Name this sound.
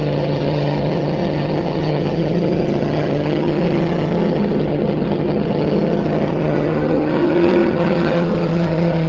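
engine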